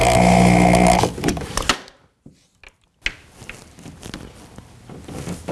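Cordless drill driving a mounting screw through a thermostat's plastic base plate into the wall, its motor running steadily and then stopping about a second in. A few faint clicks and handling sounds follow.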